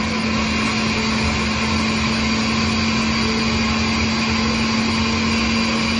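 Ninja high-powered blender running at full speed with a steady whine, churning butter in cold water to rinse out the leftover buttermilk. It switches off just before the end.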